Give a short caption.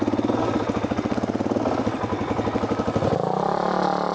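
Suzuki DR-Z400's single-cylinder four-stroke engine under way on a dirt trail, revving up and falling back with the throttle.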